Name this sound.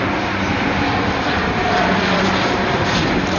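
turboprop airplane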